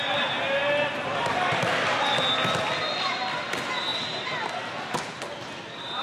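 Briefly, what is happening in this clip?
Indoor volleyball play in a busy hall: a volleyball being struck and landing, with sharp thuds scattered throughout, over a constant babble of players and spectators.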